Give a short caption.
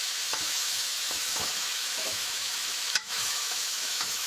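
Vegetables sizzling steadily as they fry in a black iron wok over a wood fire, stirred and scraped with a long-handled metal ladle.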